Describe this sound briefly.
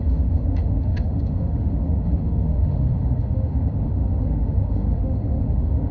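Steady low rumble of a vehicle's engine and road noise, heard from inside the cabin.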